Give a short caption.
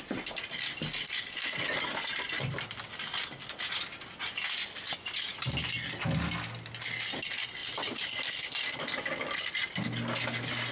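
Metal drum hardware clinking and rattling in quick, irregular clicks as a drum is worked on by hand.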